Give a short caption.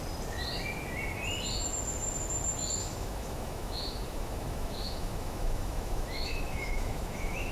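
Woodland birdsong.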